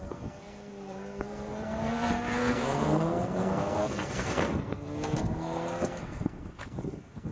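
Sports car engine revving up and down as the car runs an autocross cone course, its pitch climbing and dropping with throttle and gear changes. It grows louder as the car comes near, is loudest about two and a half to four and a half seconds in, then fades away.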